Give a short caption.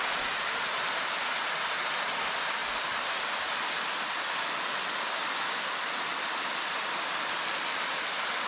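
Thin waterfall spilling over a sandstone cliff ledge: a steady, loud rushing splash that starts and stops abruptly.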